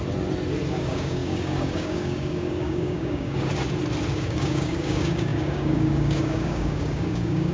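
A steady low engine hum runs under indistinct background voices, with a few short knocks in the middle.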